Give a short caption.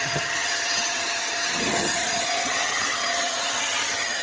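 Bolde Super Hoover Turbo handheld vacuum cleaner running with a steady high motor whine and strong suction, the motor working again after its repair.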